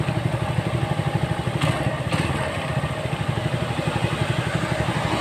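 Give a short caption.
Motorcycle engine running steadily while riding.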